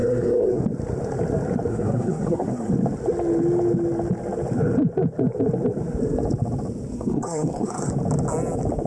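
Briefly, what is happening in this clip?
Underwater sound in the open sea: a steady low rush of water noise with scattered clicks.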